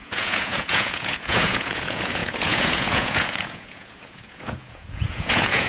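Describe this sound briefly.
Thin plastic bag rustling and crinkling as a hand rummages through the clothes inside it, in two spells.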